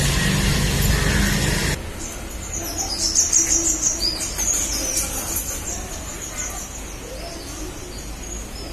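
Steady background hum and noise that drops away abruptly about one and a half seconds in, followed by birds chirping and twittering in high, quick notes for several seconds.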